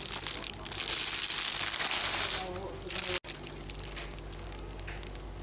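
Clear plastic wrapping on a tote bag crinkling as it is handled, loudest from about a half to three seconds in. Around it is a steady low hum of shop background.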